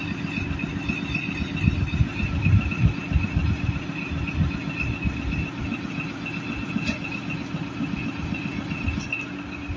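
Diesel switcher locomotive moving slowly with its passenger coaches, engine rumbling unevenly, with a steady high-pitched squeal over it.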